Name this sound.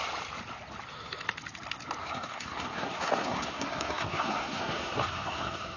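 dog splashing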